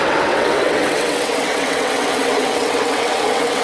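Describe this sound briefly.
A pack of NASCAR Nationwide stock cars' V8 engines running around the track together, a steady continuous drone whose pitch slowly rises and falls as the field goes by.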